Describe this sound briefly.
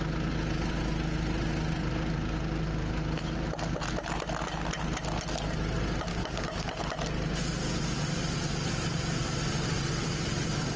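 An engine running steadily.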